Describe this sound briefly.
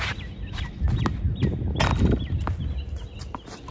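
Tennis rally on an outdoor hard court.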